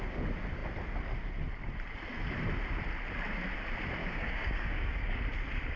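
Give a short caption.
Strong wind buffeting the microphone over the rush and splash of water along the hulls of a Hobie Tandem Island sail-kayak sailing through rough, choppy water. A steady, deep rumbling noise throughout.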